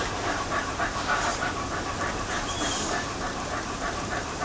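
Puli dog panting, a faint, even rhythm of about four or five breaths a second, with a short low sound right at the start.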